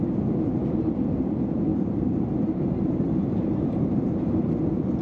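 Steady, low cabin noise of an aircraft in cruise flight, engine and airflow rush heard from inside the passenger cabin, unchanging throughout.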